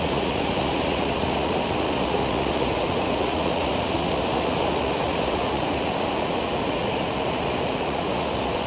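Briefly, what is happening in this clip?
Steady roar of ocean surf breaking along the beach, an even low rumble with no single wave standing out.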